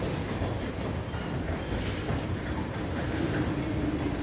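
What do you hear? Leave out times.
Freight train's tank cars rolling past close by, a steady rumble of steel wheels on rail with clicks as the wheels cross the rail joints.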